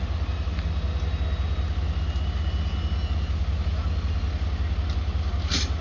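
Ambulance engine idling with a steady low rumble, with one sharp click near the end.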